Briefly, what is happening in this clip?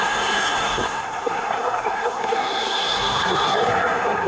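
Scuba diver breathing through a regulator underwater.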